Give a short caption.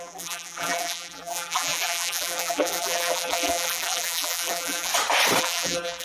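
Two dogs at play, a German Shorthaired Pointer puppy and an older black dog.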